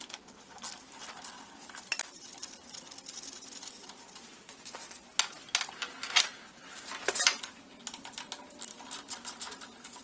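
Socket wrench and Allen key clinking against the rear sprocket bolts of a Honda 400EX quad as the bolts are undone: irregular metallic clicks and clinks, with a few sharper knocks scattered among them.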